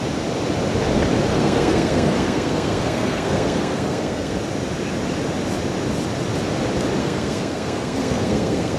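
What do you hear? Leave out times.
Steady rushing of surf on a sandy beach, mixed with wind on the microphone, swelling and easing gently.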